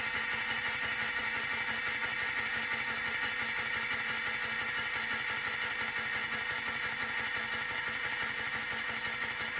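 Electric starter steadily spinning a two-stroke ATV engine over without it firing. The engine is being cranked to drive its oil injection pump and test whether the pump draws and delivers oil.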